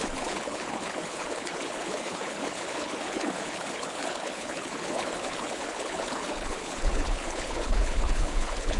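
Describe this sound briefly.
A steady rushing noise.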